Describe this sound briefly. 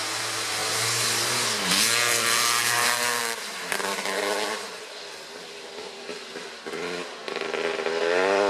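Kawasaki KX500's 500cc single-cylinder two-stroke engine revving hard as the dirt bike is ridden, its pitch rising and falling again and again with the throttle.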